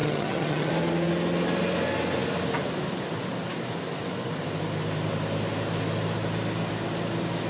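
Engine hum and road noise inside a moving vehicle's cabin. The engine note changes about one and a half seconds in and then settles to a steady drone.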